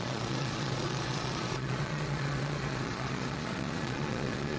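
Small petrol generator engine running steadily with a constant low hum, the kind that powers the lights of a procession float.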